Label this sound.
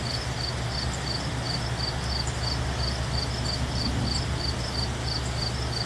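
cricket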